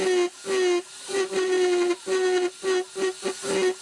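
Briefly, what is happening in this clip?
Angle grinder fitted with a sanding drum, sanding the curved edge of a wooden table leg in short repeated strokes. Its whine sags in pitch each time the drum is pressed into the wood.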